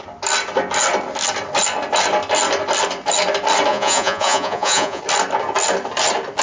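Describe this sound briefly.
Hand socket ratchet wrench clicking as it drives in a bolt.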